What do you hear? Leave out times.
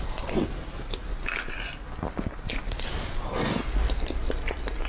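Close-miked mouth sounds of eating a soft strawberry cream dessert off a spoon: a steady run of wet clicks and smacks of lips and tongue.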